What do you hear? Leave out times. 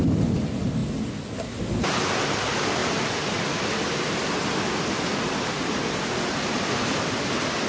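Heavy monsoon rain pouring down onto a concrete courtyard, a steady dense hiss.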